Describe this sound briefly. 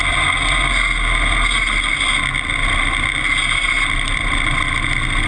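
Timberjack 201 skidder's engine running steadily under load while the skidder tows a crawler tractor, heard up close beside its exhaust stack.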